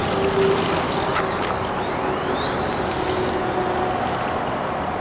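Brushless electric motor of an on-road RC touring car (9T EZRun) whining as the car accelerates, the whine rising in pitch about two to three seconds in, over a steady hiss.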